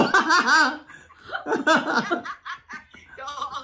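People laughing together: a loud burst of laughter at the start, another about two seconds in, then trailing off quieter.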